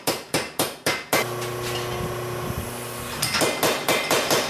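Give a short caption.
Homemade motor-driven power hammer.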